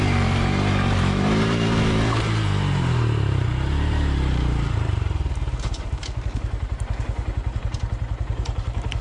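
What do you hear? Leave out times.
Small motorcycle engine under way at low speed.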